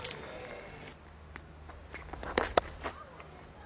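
Cricket-ground ambience through the broadcast stump and field mics: a steady low hum with faint voices, and a few sharp knocks about two and a half seconds in, the loudest a cricket bat striking the ball as the next delivery is played.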